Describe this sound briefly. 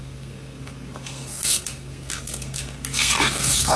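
Paper pages of a picture book rustling and flipping as the book is handled and a page is turned.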